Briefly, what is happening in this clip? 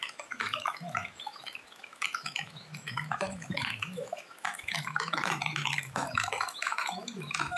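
Water splashing and dripping in quick, irregular little bursts, with small knocks, as men work in the shallows at the edge of a log raft.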